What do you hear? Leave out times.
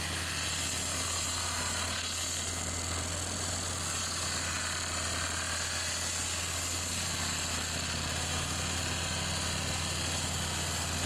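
RF-System HSF 65 hydraulic high-speed stump grinder on an excavator, chewing a tree stump into chips, over the steady deep hum of the excavator's engine running under load.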